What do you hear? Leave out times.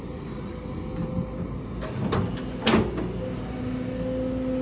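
Kobelco crawler excavator running steadily with a constant whine as its steel bucket digs into red, stony soil.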